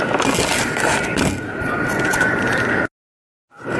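Rustling and a few knocks from a handheld camera being handled and set down, the loudest knock about one and a half seconds in. Near the end the sound drops out completely for under a second at an edit cut, then quiet room tone returns.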